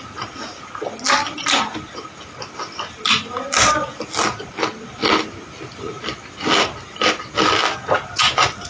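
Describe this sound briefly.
A person chewing with the mouth close to the microphone, eating raw cucumber and fried omelette by hand, with many small irregular crunches.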